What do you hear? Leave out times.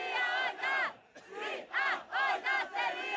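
Football supporters chanting in unison in rhythmic shouted phrases, with hand claps. One voice close to the microphone is loud and hoarse.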